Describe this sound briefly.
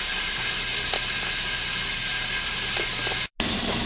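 Ground beef frying in a pot on the stove: a steady sizzling hiss with a few faint pops.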